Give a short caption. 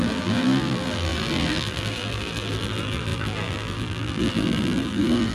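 KTM enduro dirt bike engine revving under load on a steep climb, its pitch rising and falling rapidly and repeatedly as the throttle is worked and the rear wheel fights for grip.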